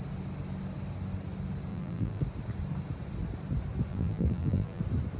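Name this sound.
insects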